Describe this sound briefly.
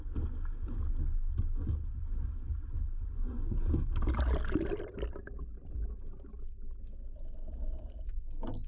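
Action camera in its waterproof housing carried into the sea by a spearfisher.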